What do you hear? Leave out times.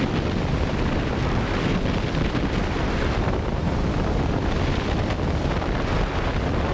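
Freefall wind rushing loudly and steadily over a skydiver's camera microphone.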